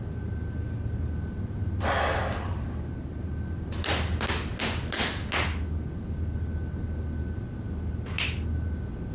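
A short breathy hiss, then five sharp knuckle cracks in quick succession from clasped hands being squeezed. A single neck crack follows near the end.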